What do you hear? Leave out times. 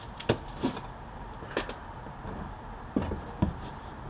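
Pliers clicking and knocking against a brake-line bracket and the frame as the bracket is worked into place: a handful of short, scattered clicks.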